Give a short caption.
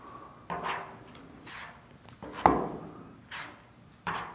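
A hand spreader drawn across soft body filler on a car panel: a handful of faint scraping swipes.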